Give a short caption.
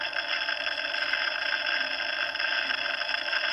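Steady rushing, hissing mechanical noise with several fixed tones, heard inside a diving bell.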